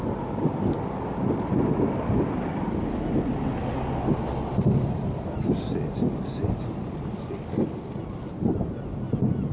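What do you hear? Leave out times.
Distant fireworks going off.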